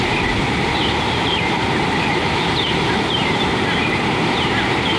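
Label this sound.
birds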